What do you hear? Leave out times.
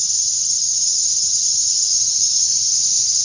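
A chorus of insects droning, steady and high-pitched, with no breaks or changes in level.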